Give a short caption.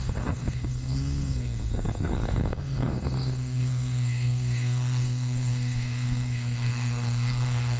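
Zion EX700 multicopter's electric motors and propellers humming, heard through the onboard camera's microphone.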